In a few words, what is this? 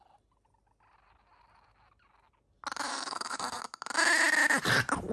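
dog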